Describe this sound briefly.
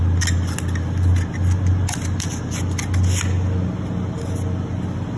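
Thin laser-cut plywood baffle pieces clicking, tapping and scraping as they are slotted together by hand, over a steady low hum.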